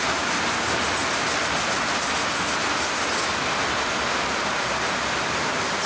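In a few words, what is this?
rain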